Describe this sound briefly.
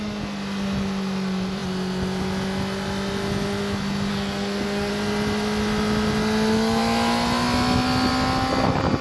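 Sport motorcycle's engine heard from onboard at track speed.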